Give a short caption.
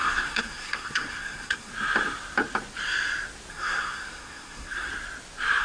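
A yellow Labrador panting close by, in short rhythmic breaths.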